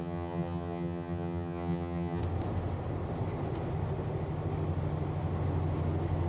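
A loaded semi truck running at a steady cruise, heard from the cab: an even engine drone with road noise and no change in speed.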